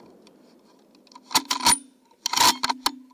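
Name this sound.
gun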